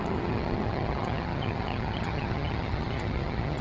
Traffic Sound, Birdsong, Sound of the waves, Very hot days